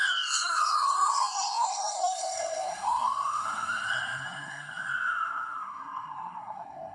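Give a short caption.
Fire truck siren on wail.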